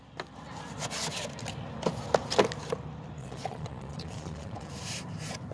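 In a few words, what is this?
tool handling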